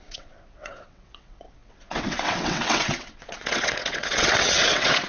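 Crinkling of a foil chip packet being handled, irregular and crackly, starting about two seconds in and running to near the end.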